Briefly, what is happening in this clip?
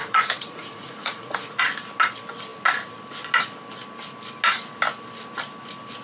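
Hands tossing sliced cucumbers in a stainless steel mixing bowl.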